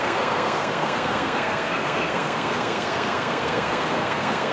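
Steady rushing of a river flowing over a shallow riffle.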